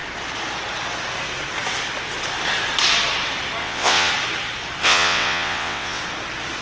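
Three sharp cracks about a second apart, each followed by a short echo, over steady background noise.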